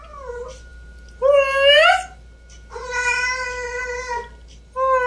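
Domestic cat meowing four times: a faint short mew about half a second in, then three loud, drawn-out meows, the middle one long and level.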